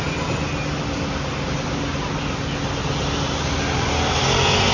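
A steady low engine rumble with a faint drone above it that rises slightly in pitch near the end.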